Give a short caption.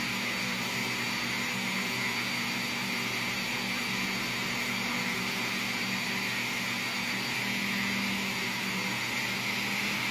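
Electric countertop blender running steadily, blending a liquid cake batter of tangerine juice, oil and eggs until it thickens.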